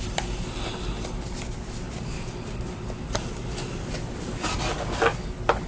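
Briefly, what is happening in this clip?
Paper trading cards being handled and thumbed through in the hand: a few scattered soft clicks of card edges over a low, steady hum.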